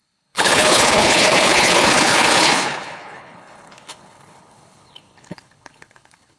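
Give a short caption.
RPB MAC-10 (M-10) submachine gun firing unsuppressed on full auto.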